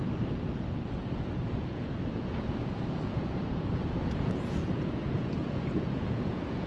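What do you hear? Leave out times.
Wind buffeting the microphone over fast, choppy river water rushing past a boat: a steady, unbroken noise.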